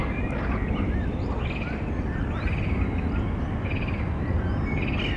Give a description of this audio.
Vögel, Frösche, Passage Helikopter, 1. Glockenschlag Kirche Erlöser, 2. Glockenschlag Kirche Neumünster.